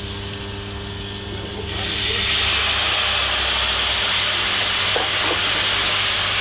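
Hot pan of melted brown sugar and butter over charcoal, with a low steady hum, then, about two seconds in, a sudden loud steady hiss as soy sauce and orange juice are poured in to deglaze it and flash into steam.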